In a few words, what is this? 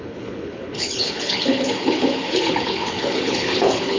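water tap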